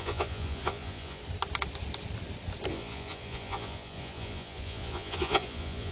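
Light clicks and taps of the hatches on a scale-model Tiger tank's turret being flipped open and shut by hand, the loudest about five seconds in. Wind rumbles on the microphone throughout.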